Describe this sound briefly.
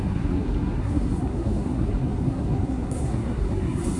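Airbus A320-200 cabin noise on approach: the steady low rumble of the underwing jet engine and airflow heard from a window seat, with a faint steady hum.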